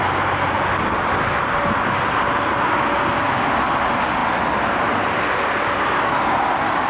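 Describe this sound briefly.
Airbus A321neo's Pratt & Whitney PW1100G geared turbofan engines running as the airliner taxis: a steady jet rumble with a thin whine.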